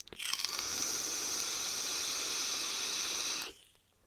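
An Eleaf Ello Pop sub-ohm tank on an iStick Mix mod is fired at 60 watts and drawn on with its airflow fully open: a steady hiss of air and vapour through the tank for about three seconds, which cuts off sharply near the end.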